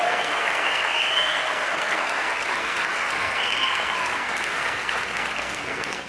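Audience applauding loudly, with a couple of short high cheers over it. The applause fades out just before the end.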